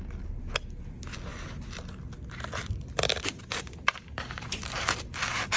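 Shattered iPad touchscreen glass crackling and crunching as it is scraped and pried off the metal frame with a hand tool. It comes in irregular bursts with sharp clicks, loudest about three seconds in and again near the end.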